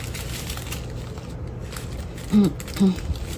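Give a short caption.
Plastic crinkling of small bags of diamond-painting drills being handled, with a few light clicks.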